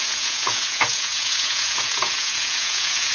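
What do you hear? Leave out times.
Sliced shallots, garlic, onion, tomato and red chillies sizzling steadily in hot oil in a non-stick frying pan while being stir-fried with a spatula, which scrapes and taps against the pan several times.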